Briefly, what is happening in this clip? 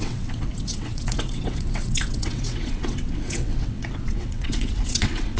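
Close-miked eating sounds: a person biting into and chewing battered onion rings, with wet chewing, small crunches and now and then a light clink of the plate.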